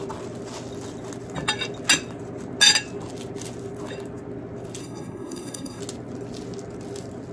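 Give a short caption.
Tableware clinking.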